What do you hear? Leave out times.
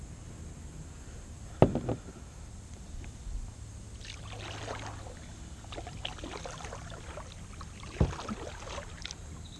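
Kayak paddling: a double-bladed paddle dipping and splashing stroke after stroke, with water running off the blades.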